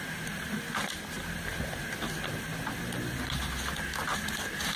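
Glossy catalogue pages being turned and handled by hand: scattered soft paper rustles and light clicks, the loudest about a second in and several more in the second half.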